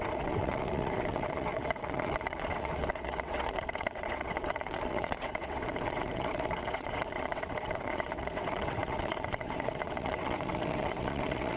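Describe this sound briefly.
Steady wind rush and road noise on the microphone of a camera mounted on a moving road bike's handlebars.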